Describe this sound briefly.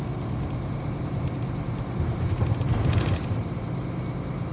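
1998 Hino Blue Ribbon KC-HU3KMCA city bus heard from on board while under way. Its high-output diesel engine pulls with the pitch rising and stepping as it changes gear on the pneumatic FF (finger-control) shift.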